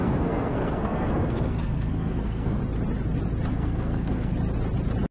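Auto-rickshaw engine running at road speed, a steady low rumble mixed with road and wind noise. It drops out for an instant near the end.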